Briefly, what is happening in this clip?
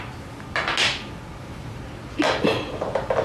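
Plastic vegetable slicer-grater and its parts being handled on a wooden table: irregular knocks, clatters and short scrapes, some in quick clusters.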